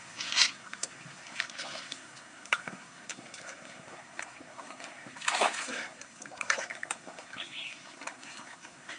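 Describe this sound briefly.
Koi splashing and gulping at the pond surface as they feed, a scatter of irregular small splashes and slurps.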